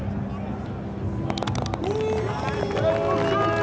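People's voices talking over a steady low hum, with a few sharp clicks about one and a half seconds in.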